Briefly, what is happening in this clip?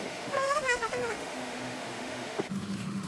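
Several short, wavering high-pitched calls over a low background hum.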